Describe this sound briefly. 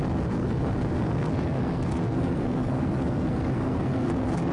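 Airbus A310-300's jet engines heard from inside the cabin over the wing: a loud, steady rumble with low hums.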